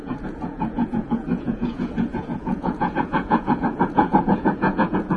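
Steam locomotive hauling a train, its exhaust chuffing in a fast, even rhythm of about five beats a second that grows louder.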